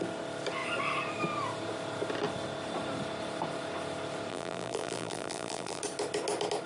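A hammer tapping a flat chisel against the laminate panel of a wooden speaker cabinet: about a dozen sharp, quick strikes starting about four and a half seconds in, after a few scattered light knocks.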